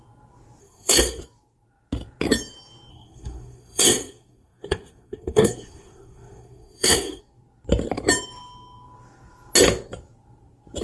Sound effects > Objects / House appliances
A tin metal lid opening and closing.